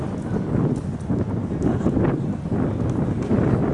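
Wind buffeting the camera microphone, an uneven low rumble that swells and drops.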